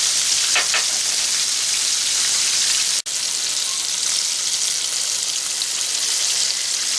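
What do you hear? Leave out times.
Breaded flounder fillets deep-frying in hot oil in a cast-iron skillet: a steady high sizzle with a few short clicks.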